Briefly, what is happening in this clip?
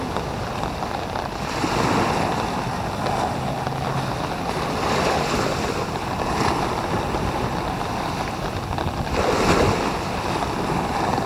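Small waves breaking and washing up a sandy beach over a steady rush of surf.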